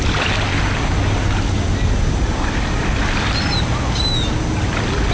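Steady low wind rumble on the microphone at the shoreline, with faint splashing as a child stirs a stick in the shallow water. A few short, faint high chirps sound about three and a half seconds in.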